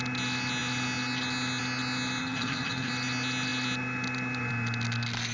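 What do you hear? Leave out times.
RC airboat's electric motor and air propeller running with a steady buzzing hum.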